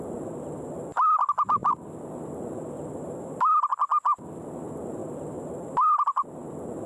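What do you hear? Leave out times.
Zebra dove (perkutut) lure call.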